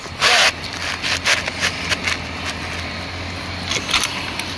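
Asphalt shingles rustling and scraping as they are lifted by hand, over a steady low motor hum, with one sharp snap near the end.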